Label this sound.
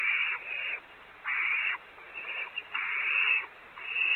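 barn owl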